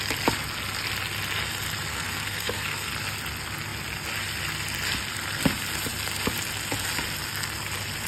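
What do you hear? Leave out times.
Beef with diced carrots and tomato sizzling steadily in a frying pan, with a spoon knocking sharply against the pan now and then as it is stirred.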